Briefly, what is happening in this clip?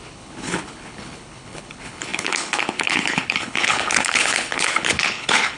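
Hands working loose red wool roving for needle felting. It starts with a few faint, soft scratchy rustles.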